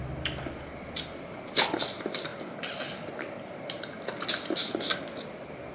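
Someone eating snow crab: chewing, with scattered sharp clicks and cracks from the shells. The loudest come about one and a half seconds in and again about four seconds in.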